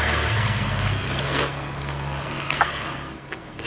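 Cardboard packaging and plastic wrapping rustling as parts are handled inside a box, with a few light clicks, over a steady low hum.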